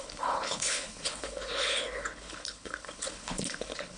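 Close-miked chewing of soft baked ziti pasta: wet mouth sounds with scattered small clicks. Near the end comes one short, louder thump.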